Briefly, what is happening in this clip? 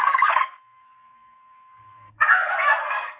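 Domestic turkeys gobbling.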